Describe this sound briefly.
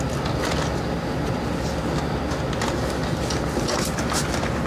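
Scattered plastic clicks and knocks of an engine-bay wiring connector being worked loose by hand.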